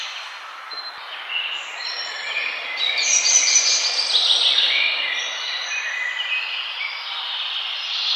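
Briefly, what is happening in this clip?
Songbirds chirping and singing in a busy, overlapping chorus of short high-pitched calls and trills, over a steady background hiss.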